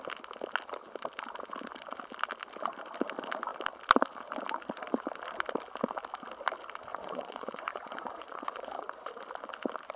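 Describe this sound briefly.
Underwater coral-reef ambience: a steady watery wash with a constant irregular crackle of small clicks and pops.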